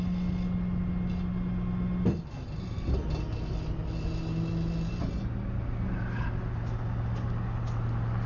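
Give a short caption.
Rollback tow truck's engine running steadily at raised revs to power the bed hydraulics as the flatbed tilts and slides back.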